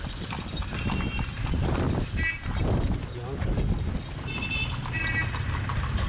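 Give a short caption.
Carriage horse's hooves clip-clopping steadily on an asphalt road.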